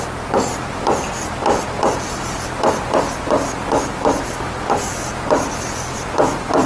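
Stylus tapping and scratching on the glass of an interactive display panel during handwriting: an irregular run of sharp taps, two or three a second, each with a short ring.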